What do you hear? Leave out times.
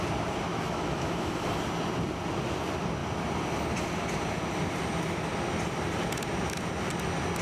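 NYC subway G train running at speed, heard from inside the car: steady rumble of wheels on rail with a low motor hum.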